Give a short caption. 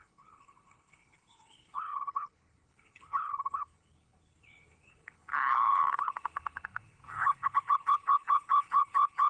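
Zebra dove (perkutut) calling in its 'kerot' (ngerot) style: a series of rolling coos, each a quick run of pulses around one pitch.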